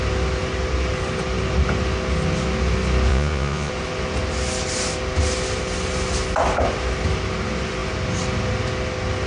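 Kitchenware handled on a counter over a steady low hum, with two quick knocks close together about six and a half seconds in.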